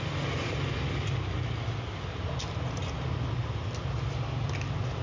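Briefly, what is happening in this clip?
Sandpaper strips and small tools being picked up and set down on a wooden workbench: scattered clicks and light taps, over a steady low hum.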